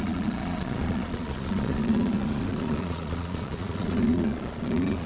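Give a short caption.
Rushing creek water.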